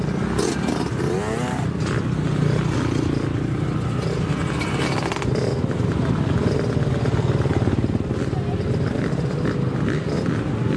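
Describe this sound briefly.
Motocross dirt bikes revving and passing one after another on a dirt track, their engines repeatedly rising and falling in pitch as the riders open and shut the throttle and change gear.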